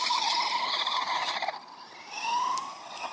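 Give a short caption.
Radio-controlled truck driving close by over dry fallen leaves.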